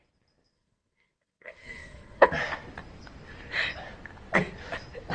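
Silence for about two seconds, then a person's short, sharp breaths and snorts, several of them roughly a second apart, the loudest a little under two and a half seconds in.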